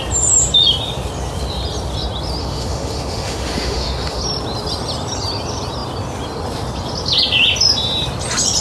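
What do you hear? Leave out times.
Small birds singing and calling in an orchard, short chirps and warbles scattered throughout.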